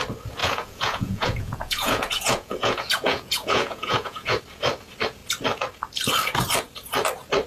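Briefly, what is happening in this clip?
Close-miked mouth sounds of eating juice-filled jelly balls: wet biting, squishing and slurping, with rapid smacking clicks and a few longer slurps.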